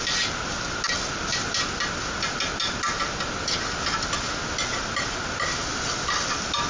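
Chopsticks tapping and scraping against a rectangular tamagoyaki pan while a thin layer of egg omelette is rolled up: a string of light, irregular clicks, the sharpest one about a second in.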